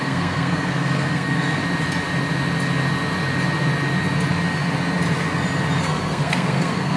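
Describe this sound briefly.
Print-and-apply labeling machine running: a steady drone from its conveyor and drives.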